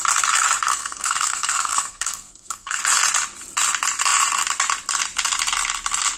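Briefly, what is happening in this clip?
Ceramic and clay biological filter-media balls being poured from a net into the plastic body of a Ciano CF80 aquarium filter: a dense rattling clatter that comes in several pourings with short breaks between.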